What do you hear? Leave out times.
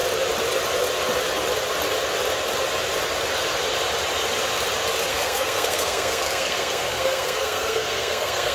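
Several O-gauge model passenger trains running at once on three-rail track.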